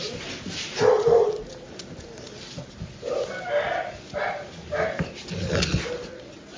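A puppy yipping: one short bark about a second in, then a run of four quick yips.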